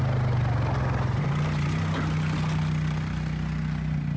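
Can-Am Outlander ATV engine running steadily as it tows a loaded boat trailer at low speed, its note stepping up slightly about a second in.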